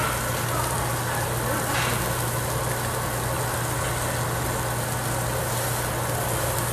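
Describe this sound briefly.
Meat sizzling on a tabletop barbecue grill over the steady hum of the overhead exhaust hood, with a few light clicks.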